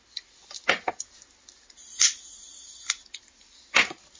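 Butane torch lighter's piezo igniter clicking three times, about a second and a half apart, with a faint hiss of gas after the second click. The lighter fails to catch: it is defective.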